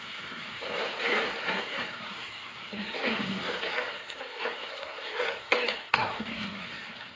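Garlic-ginger paste, green chilli and fried onions sizzling in hot oil in a metal kadhai as they are stirred, the utensil scraping and tapping against the pan. There are a couple of sharp knocks about five and a half seconds in.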